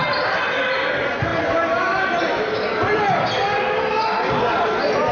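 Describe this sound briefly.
A basketball being dribbled on a hardwood gym floor during game play, under a steady background of crowd chatter that carries in the gym.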